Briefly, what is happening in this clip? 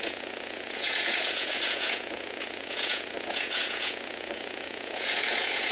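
Small electric motors driving the plastic gears of a motorized Lego Technic crane, running in several bursts with a fast buzzing rattle as the crane swings and moves its boom.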